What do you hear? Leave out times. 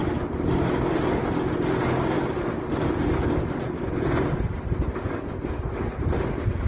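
Ride in an open bucket cable lift: wind buffeting the microphone over a low mechanical rumble.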